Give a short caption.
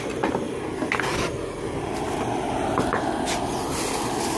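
Handheld gas torch flame running with a steady rushing noise while scorching wooden log-slice coasters.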